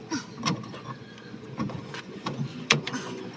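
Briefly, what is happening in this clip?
Metal clanks and knocks as a multicab's rear axle shaft, with its brake drum on, is worked loose and pulled from the axle housing.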